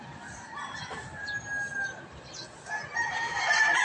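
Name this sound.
rooster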